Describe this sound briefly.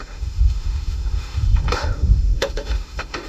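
A metal ladle scraping and clinking against a cooking pot as stew is ladled out, with a few sharp knocks over a low rumble.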